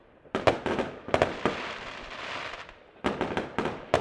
Fireworks - 2019 - Av. Eugene Levy 50-52-54, 2705-304 Colares, Portugal - New year 2019 - fireworks
Fireworks announcing the new year 2019, launched from the beach (Praia da Maças). Recorded with a SD mixpre6 and a AT BP4025 XY stereo mic.